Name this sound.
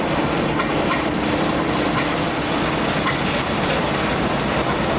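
diesel shunter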